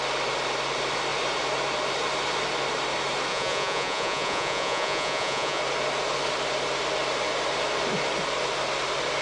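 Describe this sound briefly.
Homemade 300-watt heat gun running steadily, its fan pushing air through the nichrome heater and out of the nozzle: an even airy rush with a low hum beneath it.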